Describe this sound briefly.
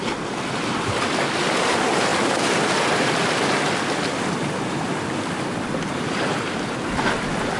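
Ocean surf.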